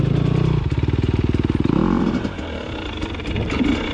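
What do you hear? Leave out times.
Dirt bike engine running under varying throttle while being ridden.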